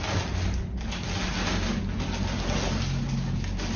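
Clear plastic packaging rustling and crinkling as wrapped items are pulled out of a cardboard box.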